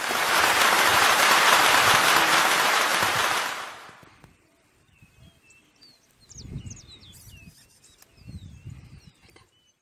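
A loud, even rushing hiss swells in, holds for about four seconds and fades away. Then small birds chirp in the background, with a couple of low bumps.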